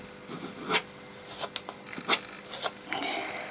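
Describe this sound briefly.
Edge of a piece of plastic credit card scraping short strokes across damp watercolour paper, lifting paint out to flick in fur texture.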